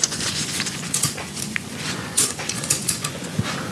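A few faint, scattered metal clicks as new valve springs and retainers are handled and set in place on an aluminium LS1 cylinder head.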